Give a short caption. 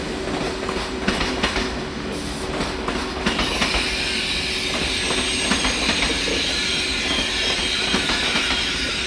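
TGV high-speed train passing at low speed.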